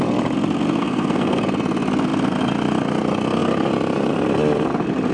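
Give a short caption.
Several small two-stroke moped engines running together, a loud, steady mix of idling from a group of mopeds.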